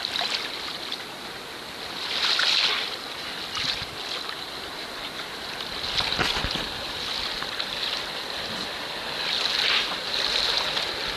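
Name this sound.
water lapping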